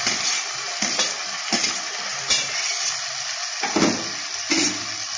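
Oil sizzling in an aluminium pressure cooker as chopped tomatoes are tipped onto frying onions, mint and ginger-garlic paste. A steel ladle stirs, scraping and knocking against the pot several times.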